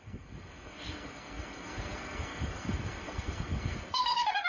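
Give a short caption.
A low rumbling noise.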